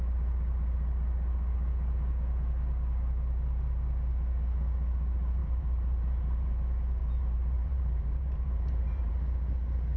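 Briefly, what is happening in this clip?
Twin Cummins QSC 600 hp marine diesel engines driving Hamilton water jets, running at low speed with a steady low drone.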